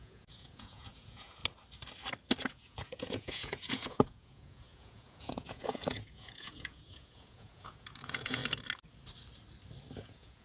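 Paper and sticker sheets being handled: scattered rustles, scrapes and short tearing or peeling sounds. A dense run of quick crackles about eight seconds in is the loudest part.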